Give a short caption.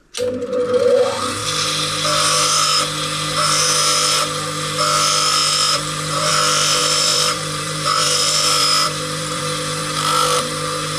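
Ryobi angle grinder with a cut-off disc cutting through a metal RC boat driveshaft.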